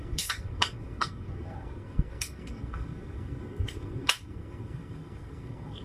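Plastic bottle cap being twisted and handled: about six sharp clicks and snaps, spread irregularly, with the loudest one about four seconds in.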